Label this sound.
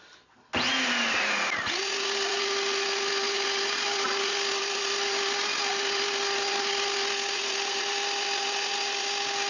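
vacuum cleaner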